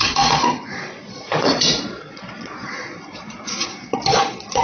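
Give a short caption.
A metal spoon stirring meat, onions and spices in a metal pressure cooker to mix in the salt, with irregular clinks and scrapes of the spoon against the pot.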